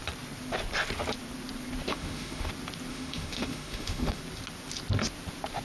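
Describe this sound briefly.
Kitchen knife filleting a small char on a cutting board: irregular soft clicks, taps and scrapes as the blade works along the backbone and separates the fillets.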